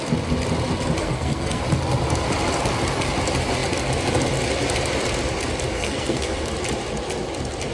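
Z-scale model freight train running on the track: a quiet, steady whirr from the small locomotive motor and rolling wagons, with faint light clicks from the wheels on the rails.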